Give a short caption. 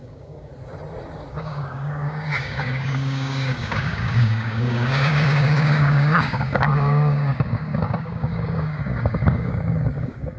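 Škoda Fabia rally car at speed on a gravel stage, growing louder as it approaches, its engine note stepping up and down through gear changes.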